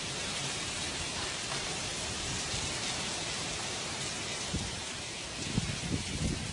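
Heavy downpour of rain falling steadily, with a few short low bumps in the second half.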